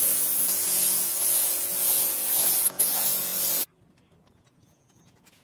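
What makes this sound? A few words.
spray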